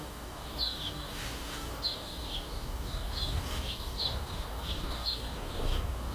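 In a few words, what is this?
bird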